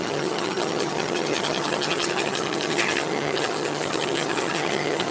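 Paintbrush scratching on paper as ink is brushed on, a quick run of faint short strokes that thins out near the end.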